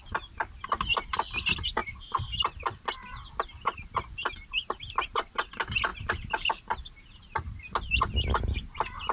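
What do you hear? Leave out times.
Araucana chicks pecking feed from a dish.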